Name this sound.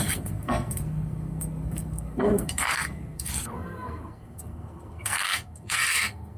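ladle scraping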